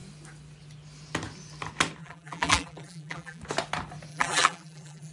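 Clicks, scrapes and rattles of hard parts being handled, starting about a second in: stuffing nozzles being tried on a meat grinder. A faint steady low hum sits under it.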